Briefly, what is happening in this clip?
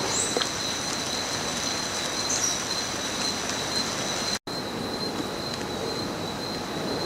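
Tropical rainforest ambience.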